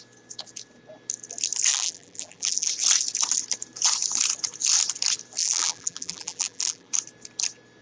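Wrapper of a football trading card pack being torn open and crinkled by hand, in a run of sharp crackles that stops about a second before the end.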